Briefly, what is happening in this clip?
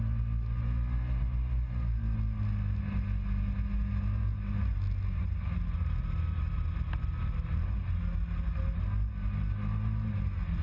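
Kawasaki Teryx side-by-side's V-twin engine heard from onboard, pulling under load through sand dunes, its pitch rising and falling with the throttle. A steady rush of wind noise runs over it.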